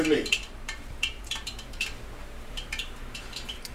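Scattered light clicks and taps from fried egg rolls being handled on a paper-towel-lined metal baking sheet, over a steady low hum.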